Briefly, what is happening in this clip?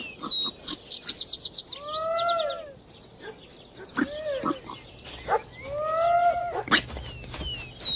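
Farmyard animal calls.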